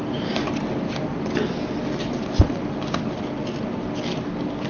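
Trading cards being slid across one another and moved through a small stack by hand, giving soft paper swishes and light ticks, with one sharper tap about two and a half seconds in.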